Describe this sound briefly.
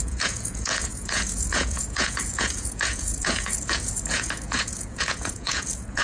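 Black pepper grinder being twisted.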